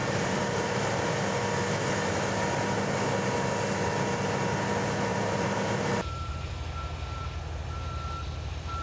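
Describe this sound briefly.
Heavy construction machinery running steadily.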